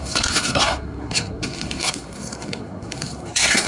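Small bowls being set down and slid on a glass tabletop: a short scraping rustle about half a second in, a few light clicks, and a louder scrape near the end.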